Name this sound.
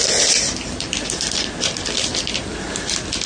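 cellophane wrap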